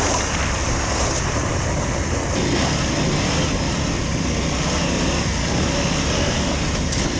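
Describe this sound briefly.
Adventure motorcycle under way: steady engine noise mixed with a heavy low rumble, typical of wind on the microphone.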